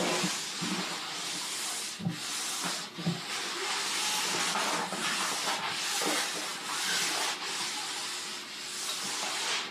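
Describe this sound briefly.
Clothes iron sliding back and forth over the back of a damp vinyl backdrop: a rubbing, hissing noise that swells and fades with each stroke as the sprayed water dries under the iron.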